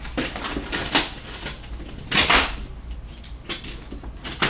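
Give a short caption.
Irregular sharp snaps and clicks, about a dozen, as plastic packing straps around a cardboard box are cut and pulled loose.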